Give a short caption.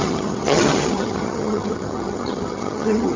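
Honeybees buzzing around an open hive, a low hum with wavering tones.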